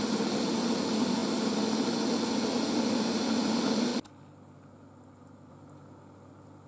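Ninja Foodi pressure cooker hissing steadily as steam escapes from its lid while it comes up to pressure. The hiss cuts off suddenly about four seconds in, leaving only faint background noise.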